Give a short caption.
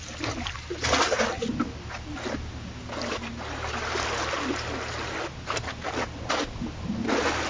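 Small sea waves lapping and splashing against the shore in uneven surges, over a steady low wind rumble on the microphone.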